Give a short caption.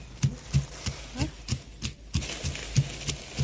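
Stone pestle pounding fried peanuts in a stone mortar.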